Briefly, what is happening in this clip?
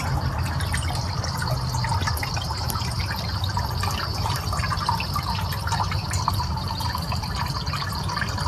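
Water from a pump-fed cascade fountain dripping and trickling from small copper pans down into a copper bowl: a steady patter of drops, with a few sharper ticks standing out.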